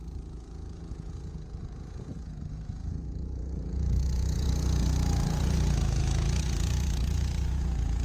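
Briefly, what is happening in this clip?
Husky mini snowmobile's engine running.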